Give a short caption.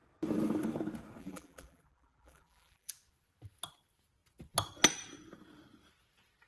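Dishes and metal utensils knocking and clinking.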